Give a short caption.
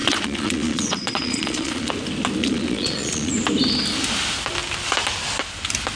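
Woodland ambience: birds calling with short, high whistled notes, over scattered sharp clicks and taps and a steady low background hum.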